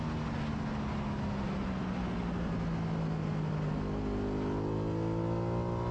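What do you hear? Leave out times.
Ducati Panigale V2's V-twin engine at racing speed, its pitch climbing hard through the gears with sudden drops at the upshifts, and falling away several times as it slows for corners before pulling up again. A steady rush of wind runs under it.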